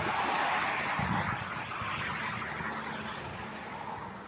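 A passing vehicle's rushing noise, loudest at the start and fading steadily as it moves away, with low irregular rumbles from wind on the microphone.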